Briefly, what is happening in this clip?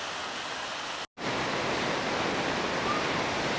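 Steady rush of white water from a snowmelt-swollen mountain creek and waterfall.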